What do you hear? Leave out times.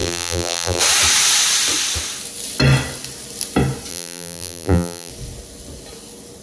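A chef's knife chopping fresh dill on a plastic cutting board: about a dozen sharp knocks over a steady hiss. Just after the hiss stops comes a heavier knock and a few lighter clatters as fried chicken liver is tipped from a frying pan with a spatula.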